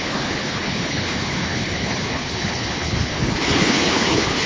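Surf breaking and washing onto a beach, with wind buffeting the microphone. A wave breaks louder about three and a half seconds in.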